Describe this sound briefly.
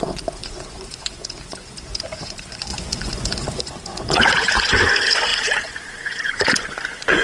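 Muffled water sound recorded with the camera held under water. Faint scattered clicks and crackles come first.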